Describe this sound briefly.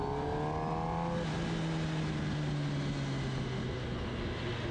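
Kawasaki Ninja ZX-10R's inline-four engine under way, with wind rushing over the microphone.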